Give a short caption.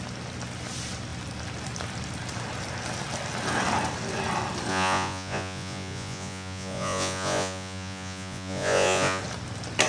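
Sugar syrup boiling hard around chhena cubes in a pan, a steady bubbling hiss.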